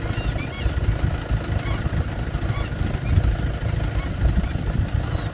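A large mixed flock of waterbirds (egrets and dark wading birds) calling: many short, overlapping high calls scattered throughout, over a steady low rumble.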